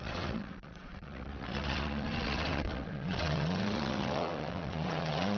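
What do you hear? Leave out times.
Off-road 4x4 engine running and being revved.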